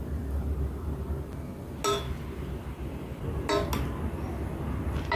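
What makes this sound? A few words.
ladle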